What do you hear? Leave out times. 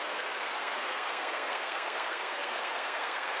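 Heavy rain, a steady, even hiss with no let-up.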